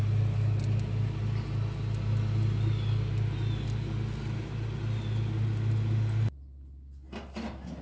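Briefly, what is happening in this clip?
Steady low rumbling hum of a lit gas grill's burners, heard with the lid open.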